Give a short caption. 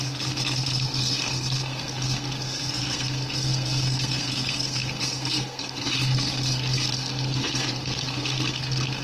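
Anet E16 3D printer running a print.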